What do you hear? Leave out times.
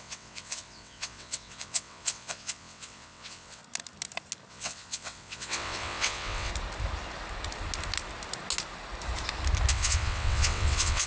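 Campfire of wet firewood crackling in a steel fire ring, with sharp, irregular pops.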